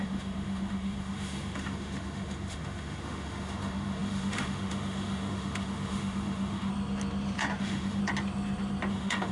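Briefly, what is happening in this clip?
Steady low machine hum, with a few sharp clicks on top.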